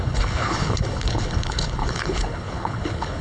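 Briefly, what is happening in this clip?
Lake water lapping and splashing against a stand-up paddleboard: a string of small, irregular slaps and trickles over a steady hiss.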